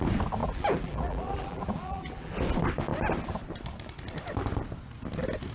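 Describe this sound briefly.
Paintball markers firing rapid strings of shots in repeated bursts.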